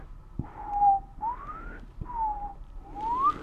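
A man whistling a short tune of four swooping notes, alternately falling and rising in pitch.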